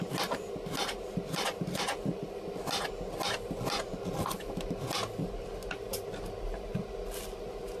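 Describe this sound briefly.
A knife chopping on a board.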